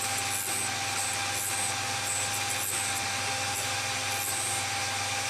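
OTMT drill bit sharpener running with a steady motor hum while a drill bit in its collet holder is rolled against the grinding wheel in the point-splitting station, giving short, scattered bursts of high grinding hiss. The bursts stop about two-thirds of the way in, as the grinding stops: that side of the split point is finished.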